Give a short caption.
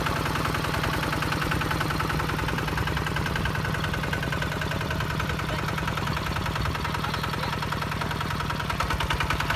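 Single-cylinder diesel engine of a Hinota HG Gold 155 DI walking tractor running steadily with a fast, even knock while it pulls a plough through dry soil.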